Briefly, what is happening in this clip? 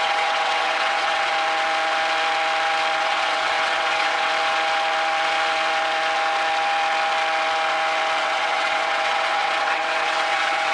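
A 90 mm pulse jet running steadily on a test stand: a loud, continuous drone holding several steady tones over a rushing roar, with no change in pace.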